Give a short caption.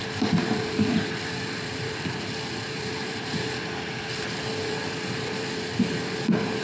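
Steady faint electrical hum and hiss in the recording.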